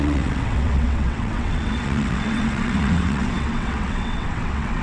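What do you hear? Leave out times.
Hong Kong double-decker tram heard from its upper deck as it runs along the tracks: a steady low rumble of motor and steel wheels on the rails that grows louder as it picks up speed.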